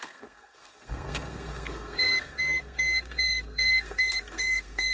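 Dashboard warning chime in a Mercedes G55 AMG beeping repeatedly, about two and a half short beeps a second, as the dash lights up with warnings after the key is turned. Under it a low steady rumble starts suddenly about a second in.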